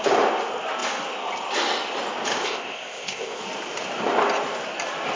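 Egg being stirred in a stainless-steel frying pan, the utensil scraping and lightly clinking against the pan, a few short knocks over a steady hiss.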